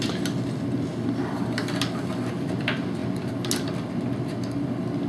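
Hard plastic toy parts clicking and tapping irregularly as small pieces are worked into place and hooked onto one another on a Transformers figure, over a steady low background hum.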